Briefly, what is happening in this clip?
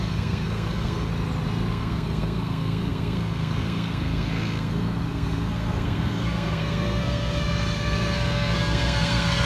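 Radio-controlled helicopter flying overhead: a steady rotor and motor drone with whining tones that glide up and down as it manoeuvres.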